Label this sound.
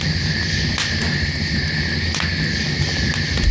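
crickets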